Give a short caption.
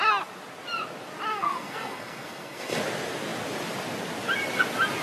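Gulls calling over the sea.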